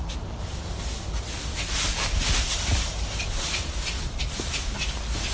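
Shuffling and rustling in straw bedding as a man and a foal move about a stable, over a steady low rumble.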